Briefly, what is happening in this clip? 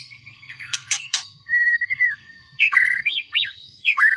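White-rumped shama singing.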